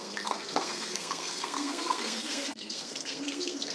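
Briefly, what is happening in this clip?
Hot oil hissing and sizzling steadily in a steel kadhai as mustard seeds fry in it.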